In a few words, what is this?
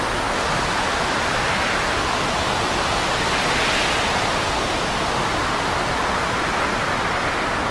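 wind and sea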